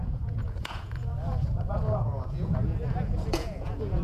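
Baseball bat cracking against a pitched ball in batting practice about a second in, then a second sharp crack near the end, over voices talking and low wind rumble on the microphone.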